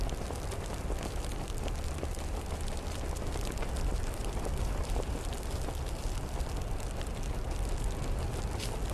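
Wind rumbling over the microphone of an electric unicycle ridden through rain, with a steady hiss and scattered sharp ticks of raindrops striking the microphone.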